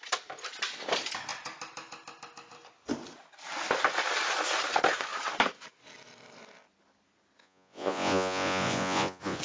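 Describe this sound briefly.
Unboxing a longboard deck: a cardboard box and its plastic wrapping being opened.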